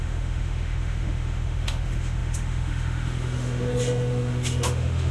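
Honda B20B inline-four engine in a Civic idling steadily through a new SRS cat-back exhaust, a low even hum, with a few light clicks over it.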